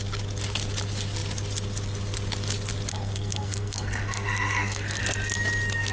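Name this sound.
rooster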